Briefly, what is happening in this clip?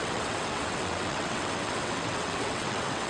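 River water flowing, a steady even hiss with no breaks.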